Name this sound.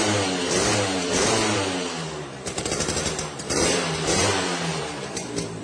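motorcycle engine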